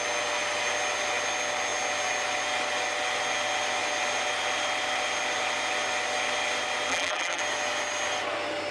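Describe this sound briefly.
Bagless Electrolux UltraFlex canister vacuum running with its high-wattage motor.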